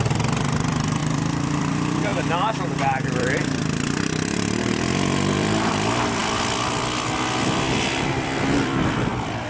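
Honda three-wheeler ATV engine running well under throttle. Its pitch rises and falls in steps in the second half as it is revved.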